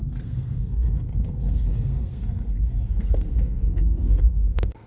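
Steady low rumble of engine and road noise heard from inside a moving car's cabin. It cuts off abruptly near the end.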